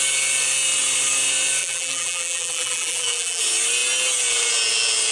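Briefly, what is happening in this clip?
Angle grinder with a cutoff disc cutting metal at a seized, rusted control-arm bolt and bushing: a steady loud hiss of disc on metal over the motor's whine, which wavers and drops slightly in pitch later on as the disc is loaded.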